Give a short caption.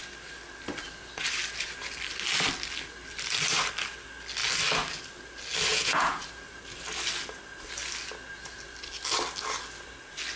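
Kitchen knife (a crinkle-cut blade) slicing onion, chili peppers and cabbage on a bamboo cutting board.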